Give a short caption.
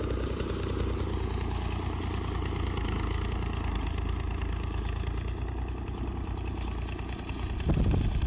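A motor engine running steadily.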